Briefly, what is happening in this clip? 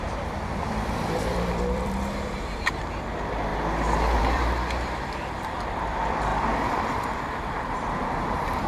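Road traffic.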